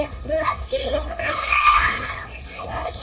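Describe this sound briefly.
Children's voices calling out and shrieking in short, high-pitched calls.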